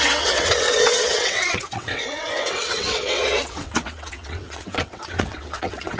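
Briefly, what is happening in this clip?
Pigs squealing in several loud bursts, with grunting and a dense run of short clicks and smacks in between.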